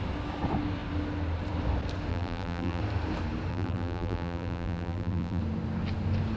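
Steady low rumble of street traffic, with a faint held engine hum and a few light clicks.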